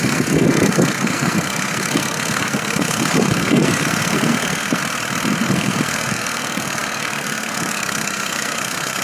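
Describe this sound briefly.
Vintage tractor engine running steadily.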